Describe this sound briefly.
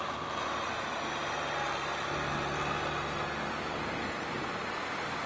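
Kubota M6040SU tractor's diesel engine running steadily under load while it drags a rotary tiller through a flooded paddy, with mud and water churning.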